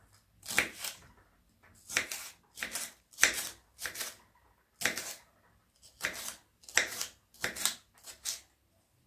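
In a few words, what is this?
handling sounds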